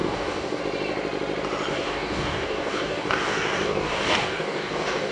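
Sport motorcycle engine idling steadily.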